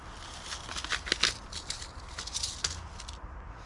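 Paper seed packet crackling and rustling as it is handled, with scattered small clicks and taps, over a steady low rumble.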